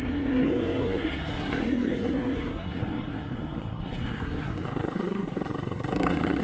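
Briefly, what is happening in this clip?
Dirt bike engine running on a trail ride, its pitch rising and falling as the throttle is opened and closed, with several louder stretches of acceleration.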